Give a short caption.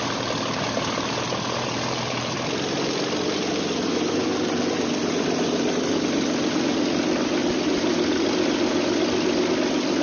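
Rolls-Royce Meteor 27-litre naturally aspirated V12 tank engine running on short open exhaust stubs.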